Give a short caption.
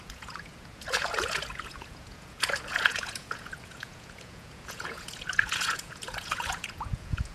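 Water sloshing and trickling as a raw pork leg is rubbed and rinsed by hand in shallow stream water, in repeated uneven splashes.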